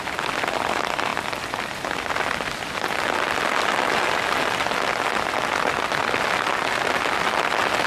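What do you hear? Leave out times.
Heavy rain falling, a steady dense hiss.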